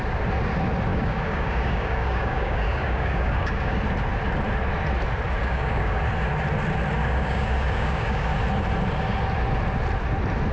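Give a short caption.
Road bike racing at speed: a steady rush of wind and tyre noise with a steady whir running through it, heard on the rider's action camera.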